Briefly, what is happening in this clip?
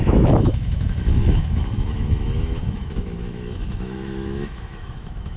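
Wind buffeting the microphone in a steady low rumble.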